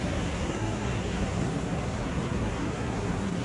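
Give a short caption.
Stream water rushing over rock cascades into a pool.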